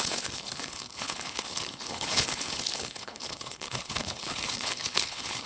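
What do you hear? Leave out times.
Clear plastic bag crinkling as hands open it and pull out packets of diamond painting drills.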